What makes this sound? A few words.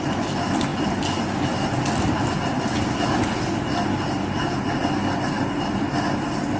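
rooster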